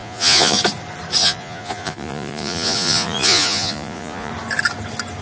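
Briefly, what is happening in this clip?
Power drill driving the centre-console screws of a Honda Prelude in several short bursts, the motor's whine rising and falling, with clicks and knocks from handling between the bursts.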